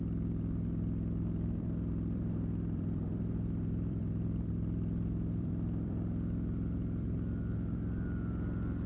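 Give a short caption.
Triumph Scrambler 1200 XC's parallel-twin engine running at a steady cruise.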